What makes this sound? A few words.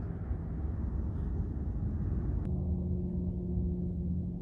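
coffee maker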